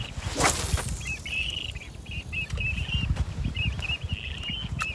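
A spinning fishing rod swishing through a cast, a quick whoosh about half a second in that falls in pitch. Birds chirp in short, repeated calls throughout over a low rumble, with one sharp click near the end.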